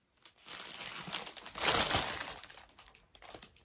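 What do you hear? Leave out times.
Clear plastic bag crinkling as it is handled.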